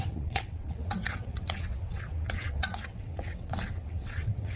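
Chopsticks tossing pieces of eel in marinade in a metal pan, with quick, irregular clicks of the sticks against the pan several times a second.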